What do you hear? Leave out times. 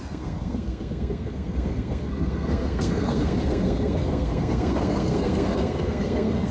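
1973 St. Louis-built R44 Staten Island Railway train pulling out and passing close by, its wheels rumbling and clicking over rail joints.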